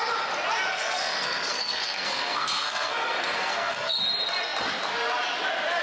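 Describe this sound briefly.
Basketball game sound in an echoing gym.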